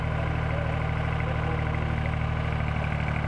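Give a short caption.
Engine of a tracked YBM-3000 solar pile driver running steadily at idle, with no hammer strikes.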